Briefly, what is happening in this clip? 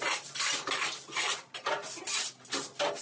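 Metal shovels scraping and clanking on a concrete floor and plastered walls as rubble is cleared, with a broom sweeping.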